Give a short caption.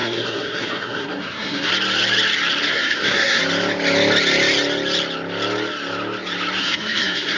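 A car's tires screeching as it spins donuts.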